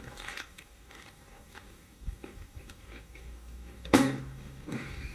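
Close-miked mouth sounds of a man biting into and chewing a big mouthful of pizza: wet chewing with small clicks, and one loud sharp smack about three and a half seconds in.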